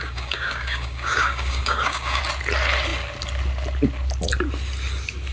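A person chewing crunchy food close to the microphone, with irregular crunches and one sharper crunch about four and a half seconds in.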